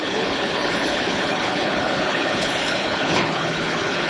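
Poultry processing line running: the overhead shackle conveyor and its machinery make a steady mechanical din, with metal shackles clinking.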